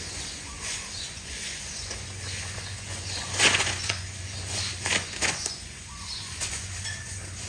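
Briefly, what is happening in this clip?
Asian elephant feeding on cut grass: scattered rustles and short sharp knocks as it handles the fodder.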